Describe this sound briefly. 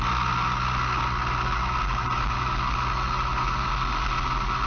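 IAME X30 125cc two-stroke kart engine running loud and steady at low revs, about 3,700–3,800 rpm, as the kart rolls slowly off, heard from a camera mounted on the kart.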